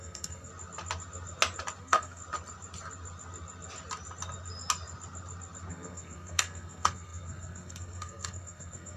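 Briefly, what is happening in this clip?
Scattered sharp clicks and taps of a screwdriver and fingers working on a plastic switchboard as its terminal screws are tightened and wires fitted, over a steady low hum.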